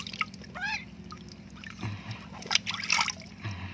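Water splashing and trickling as a wet kitten is held in a tub and rinsed by hand. About half a second in, the kitten gives one short mew.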